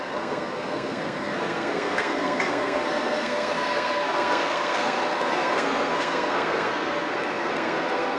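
British Rail Class 86 electric locomotive and its coaches running past along a station platform: wheels and rail noise with a faint steady whine, swelling as the train passes and easing near the end.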